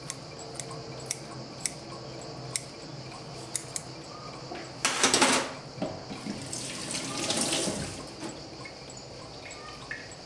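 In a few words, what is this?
water tap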